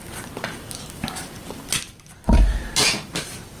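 Hard plastic windmill parts clicking and clattering as they are handled and fitted onto the spindle, with a sharp click about two seconds in, then a low thump of handling noise.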